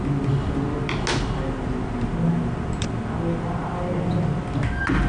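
Clicks from a computer mouse and keyboard: three sharp clicks, about half a second in, about two and a half seconds in, and the loudest about four and a half seconds in, over a faint low hum.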